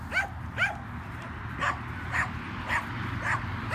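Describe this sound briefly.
Cockapoo puppies yipping.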